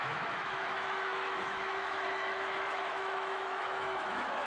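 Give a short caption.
Crowd noise in a school gymnasium during a basketball game: many voices shouting and chattering, with a basketball bouncing on the court.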